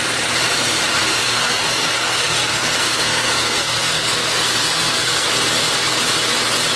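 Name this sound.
cylinder hone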